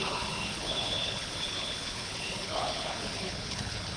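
Heavy rain pouring steadily onto a waterlogged street, a constant hiss. A faint voice is heard briefly partway through.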